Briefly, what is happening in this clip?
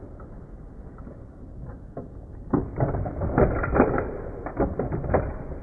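Plastic toy parts clicking and clattering.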